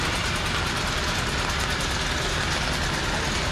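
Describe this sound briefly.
Rain on a busy city street: a steady hiss of rain and wet traffic over the low rumble of vehicle engines.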